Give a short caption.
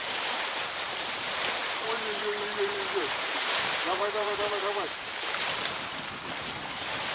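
Wind buffeting the microphone over choppy waves lapping at a riverbank.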